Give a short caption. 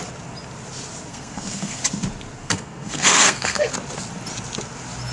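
Snow shovel scraping and chopping snow on wooden deck steps, in a series of short bursts.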